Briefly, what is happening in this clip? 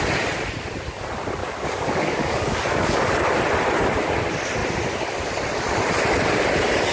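Small waves breaking and washing up a sandy beach.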